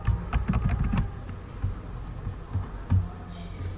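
Typing on a computer keyboard: a quick run of keystrokes in the first second or so, then a few single clicks.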